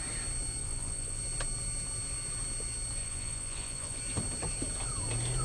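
Steady low engine and road rumble inside a moving car. Near the end a low steady tone and a string of short falling chirps come in.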